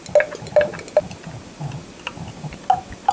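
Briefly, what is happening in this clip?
Sesame oil glugging and trickling from a bottle into a glass bottle.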